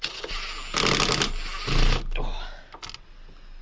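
Cordless drill with a small Phillips bit driving in a screw. It runs for about two seconds, with a rapid rattle of clicks about a second in.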